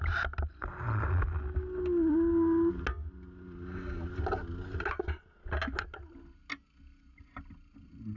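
Hydraulic rescue spreaders pinching and peeling a car's sheet-metal body: the metal creaks and groans as it bends, with sharp cracks and pops as it gives way. Underneath runs a steady low rumble. In the second half it settles into a steadier, quieter hum with only scattered pops.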